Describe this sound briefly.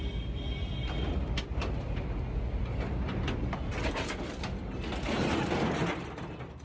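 Metal clicks and rattling at a shop's corrugated rolling shutter and its lock.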